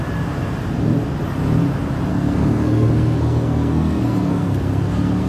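A steady low motor rumble.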